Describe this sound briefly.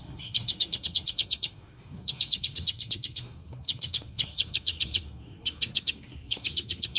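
Plain prinia (prenjak sawah) giving its dry 'klik-klik' clicking call.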